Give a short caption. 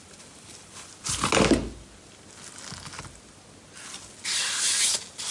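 Handling noises on a rubber work mat.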